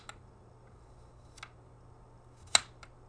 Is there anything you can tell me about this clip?
Sound effects > Objects / House appliances
A vacuum cleaner clicking and sliding from low carpet to plush carpet.